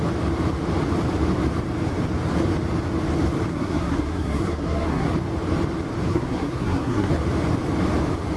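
Steady rumble of a Tri-Rail commuter train heard from inside a passenger coach while it moves along the line.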